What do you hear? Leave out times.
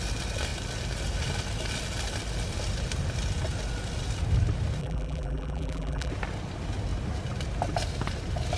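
Sausage and potatoes sizzling in a pot on a small twig-fed wood stove, with the fire crackling underneath in scattered sharp clicks.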